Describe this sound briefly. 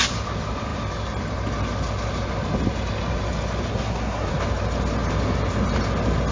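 EMD MP15DC switcher locomotive's diesel engine running as it pulls cars past, a steady low rumble growing louder as it draws close.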